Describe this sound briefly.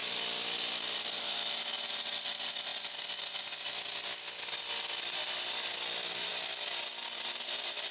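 DeWalt DCPW550 20 V cordless pressure washer running, its electric motor and pump humming steadily with a high whine over it. Water sprays from the 25-degree fan nozzle onto a truck's bumper.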